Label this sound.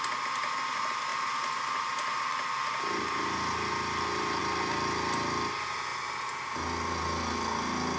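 milling machine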